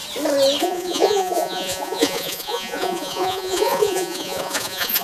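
Domestic hens clucking in drawn-out, wavering calls, twice in a row, with small birds chirping high and quick over them.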